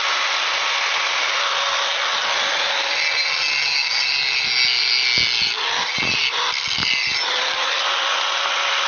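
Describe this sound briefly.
Handheld angle grinder with an abrasive disc grinding the steel edge of a billhook blade, running steadily, with the grinding growing harsher a few times as the disc bites harder.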